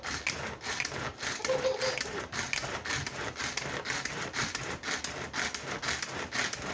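Hand-pulled string vegetable chopper being pulled again and again, each pull spinning its blades through tomatoes inside the plastic bowl with a quick rattling whir, several strokes a second.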